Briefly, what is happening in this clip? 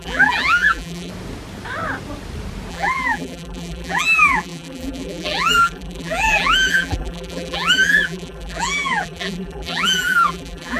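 Newborn kitten meowing over and over.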